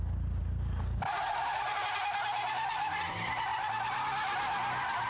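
A deep, low car-engine rumble for about a second, then an abrupt switch to a long, steady tyre squeal from a car drifting through a corner, rising slightly in pitch.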